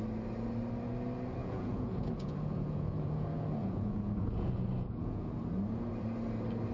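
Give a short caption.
Stock Alfa Romeo 4C's mid-mounted 1750 cc turbocharged four-cylinder engine, heard from inside the cabin while driven hard. Its pitch climbs under acceleration and drops back again and again through gear changes and braking.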